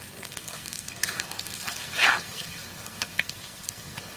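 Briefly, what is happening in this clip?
Radish-flower pakoras deep-frying in hot oil in a metal karahi, sizzling steadily, with a metal spatula clicking and scraping against the pan as they are turned and lifted out.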